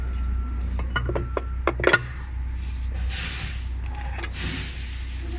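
Metal clinks and knocks as an air brake compressor's aluminium cylinder head and valve plate are handled and set down on the truck engine, the loudest knock about two seconds in. Later come two short bursts of rustling, over a steady low hum.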